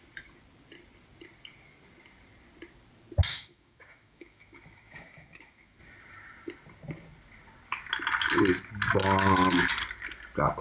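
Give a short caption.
A person drinking at the table.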